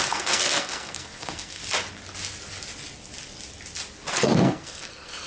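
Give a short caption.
Clear plastic packaging bag crinkling as it is handled and opened around a statue part, in irregular crackles.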